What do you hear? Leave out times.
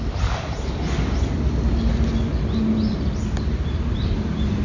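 Small birds chirping in short, repeated calls over a steady low rumble of background noise.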